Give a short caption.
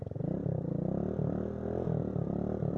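Motorcycle engine ticking over with even beats.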